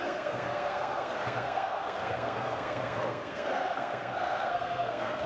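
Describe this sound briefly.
Football stadium crowd singing.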